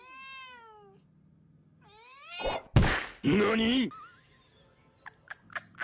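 Tabby cats squaring off: a long meow, a shorter rising meow, then a sudden loud burst of noise and a loud, harsh yowl about halfway through.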